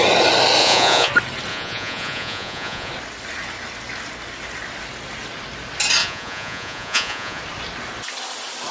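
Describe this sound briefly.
Meat sizzling on a small stainless steel charcoal grill: a steady hiss.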